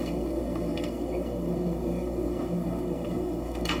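Silicone basting brush spreading barbecue sauce over ribs in a foil-lined pan: a few faint soft clicks and one sharper tick near the end, over a steady low hum.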